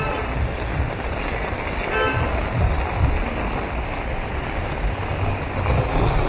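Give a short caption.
Heavy rain falling steadily on wet pavement, with wind buffeting the microphone.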